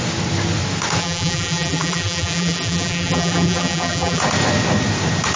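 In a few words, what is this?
computer keyboard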